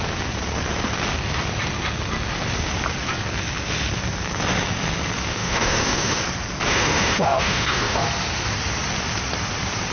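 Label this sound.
sizzling burger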